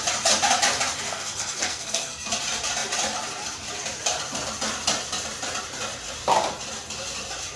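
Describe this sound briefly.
Wire whisk beating a mixture in a stainless-steel mixing bowl: rapid scraping and clinking of the wires against the metal.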